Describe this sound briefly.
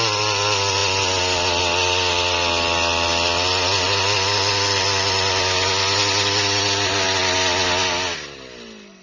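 Brush-cutter engine running hard, driving a tiller attachment whose tines dig into soil.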